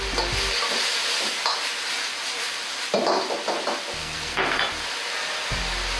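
Mapo eggplant sauce sizzling in a hot wok as starch water is stirred in to thicken it, with a ladle scraping around the wok a few times, loudest after about three seconds.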